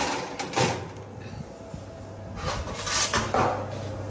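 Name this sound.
baking tray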